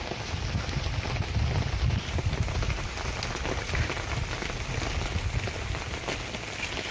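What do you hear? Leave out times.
Steady rain falling on the forest around the camp, an even hiss of drops.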